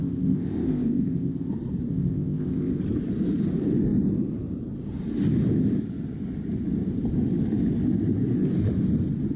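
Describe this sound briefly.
Sea surf breaking and washing up a pebble shore, with wind rumbling on the microphone.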